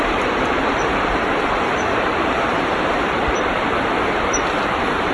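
Steady rushing of a mountain river, an even noise without a break.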